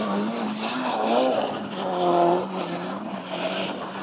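Rallycross car engines running, their pitch wavering up and down over a steady noisy hiss, loudest about two seconds in.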